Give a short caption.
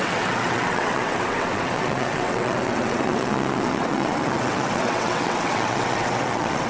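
Road traffic on a street: cars and a van driving past with their engines running, and voices talking under it.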